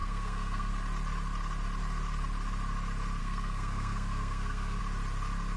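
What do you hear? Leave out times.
Gasoline engine running at a steady speed, with a steady whine over its low hum.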